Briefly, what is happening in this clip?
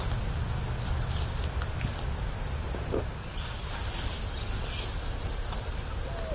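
Steady, high-pitched chorus of insects such as crickets or katydids, an unbroken trill.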